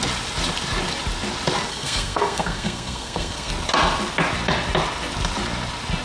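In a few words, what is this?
frying pan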